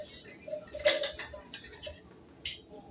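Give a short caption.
Irregular light clicks and clinks of metal and plastic ceiling fan parts being handled, as wires are fed through the downrod fitting on the motor housing and its pin is worked back in.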